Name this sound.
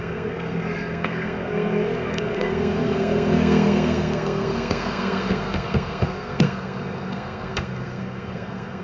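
motor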